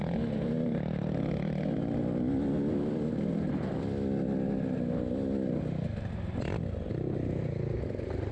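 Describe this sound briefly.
A motor vehicle engine running.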